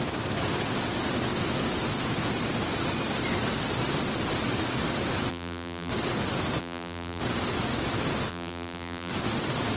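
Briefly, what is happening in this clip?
Steady riverside ambience: one continuous high-pitched insect tone over the even rush of a fast-flowing river.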